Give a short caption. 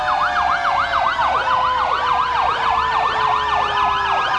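Several fire truck sirens sounding at once as the trucks pass in a line, overlapping slow rising-and-falling wails with fast yelps. Underneath runs a low siren tone that slowly falls.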